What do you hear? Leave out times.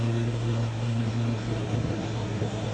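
Motorcycle engine running steadily at a constant cruising speed, a low even hum, with wind and road noise over it.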